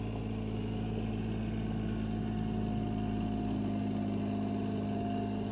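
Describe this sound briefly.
Small wheel loader's engine revving up and down as it works a gravel pile.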